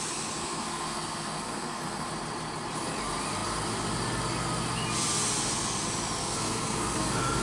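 Class 170 Turbostar diesel multiple unit running at the platform. About three seconds in, its underfloor diesel engines throttle up with a deeper, louder rumble as it starts to pull away.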